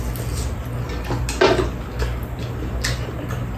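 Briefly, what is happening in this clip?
Metal spoon and chopsticks clinking and scraping against bowls while eating, in faint scattered clicks.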